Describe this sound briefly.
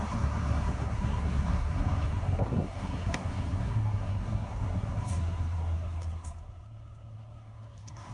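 Mankat 1A1 camper truck's engine running on the move, heard from inside the cab as a steady low drone with a couple of brief knocks.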